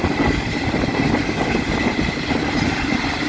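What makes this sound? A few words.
freight train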